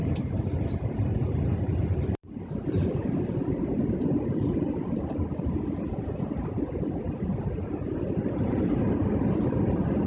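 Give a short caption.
Airliner cabin noise at a window seat beside a turbofan engine during descent.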